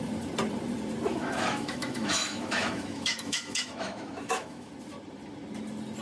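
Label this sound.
lathe chuck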